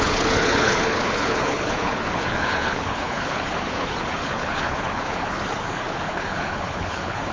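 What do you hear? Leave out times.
A car driving past close by.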